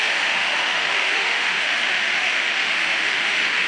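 Large audience applauding: dense, steady clapping that holds at an even level throughout.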